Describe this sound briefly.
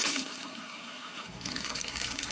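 A few sharp clicks and taps from handwork on an amplifier's circuit board while a resistor is being desoldered.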